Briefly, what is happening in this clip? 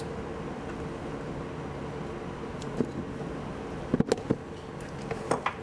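Wire-stripping pliers clicking and snapping as insulation is stripped off small wires.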